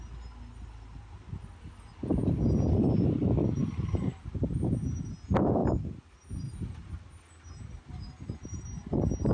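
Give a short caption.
Diesel dump truck engines working on a steep dirt haul road, a low rumble throughout.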